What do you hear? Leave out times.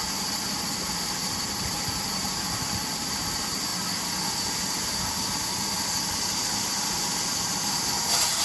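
Large vertical band saw running and cutting lengthwise through a raw log.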